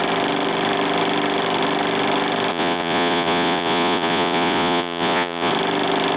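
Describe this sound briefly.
16mm film projector running steadily, its film-advance mechanism making a fast, even mechanical rhythm.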